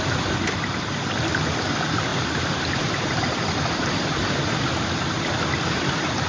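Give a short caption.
Shallow river water running steadily among boulders, a constant even rushing.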